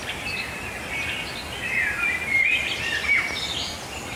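Songbirds singing: a run of short chirps and warbling phrases over a faint outdoor background hiss.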